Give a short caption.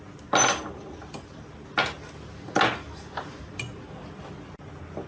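Hammer and steel parts knocking on a steel workbench as the bearings and rotor shaft of an air-conditioner motor are worked on: sharp metallic taps and clinks in scattered groups, some ringing briefly.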